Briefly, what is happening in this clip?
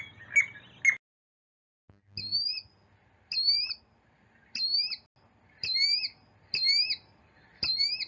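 Recorded bird calls.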